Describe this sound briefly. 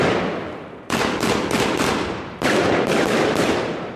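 Consumer fireworks battery firing aerial bursts overhead.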